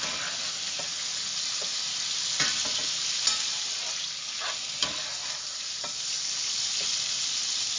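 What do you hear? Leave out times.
Chicken strips sizzling in hot oil and butter in a frying pan over high heat, with a spatula and slotted spoon clattering and scraping against the pan now and then as the pieces are lifted out.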